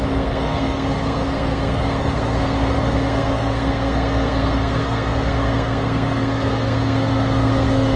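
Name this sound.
truck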